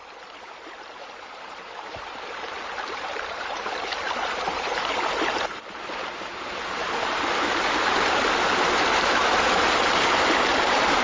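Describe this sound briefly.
Pool waterfall: water spilling and splashing into a pool in a steady rush.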